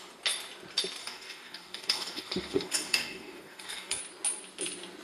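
Irregular light metal clinks and knocks as the exposed end links of a sleeved motorcycle security chain are handled against the steel hoop of a floor-mounted ground anchor.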